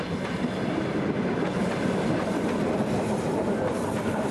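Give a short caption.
Electric multiple-unit commuter train passing close by.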